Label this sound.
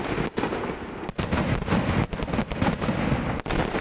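fireworks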